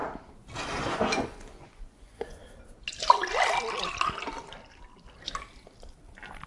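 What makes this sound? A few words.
water pouring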